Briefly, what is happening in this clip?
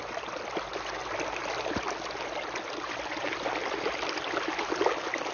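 Birds chirping and calling, with quick repeated notes.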